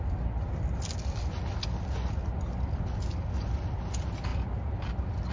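Steady low rumble inside a parked car with the engine idling, likely running the air conditioning, with a few faint crisp crunches from chewing a fried spring-roll-wrapped cheese snack.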